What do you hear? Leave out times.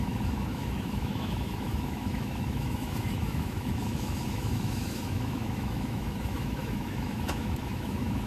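A steady low rumble with a faint constant hum, and voices in the background.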